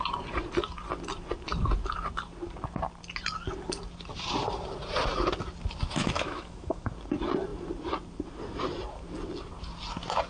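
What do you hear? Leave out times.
Close-miked biting and chewing of soft shaved 'cotton' ice, a run of irregular crisp crunches and wet mouth crackles as each spoonful is eaten.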